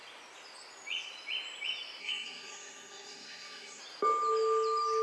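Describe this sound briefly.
Birds chirping over a steady ambient hiss, fading in after a brief silence.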